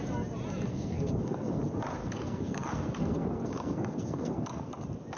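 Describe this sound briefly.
Paddleball rally: a Big Blue rubber ball struck back and forth with paddles and smacking off the wall, a string of sharp, irregular knocks, with sneakers scuffing on the court.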